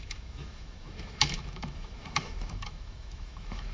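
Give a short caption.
Scattered small metal clicks and taps of a screwdriver working the terminal screws and wires of a GFCI outlet to disconnect a wire.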